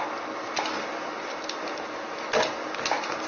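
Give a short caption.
Hands handling a cardboard box on a wooden shelf: a scatter of short taps and knocks.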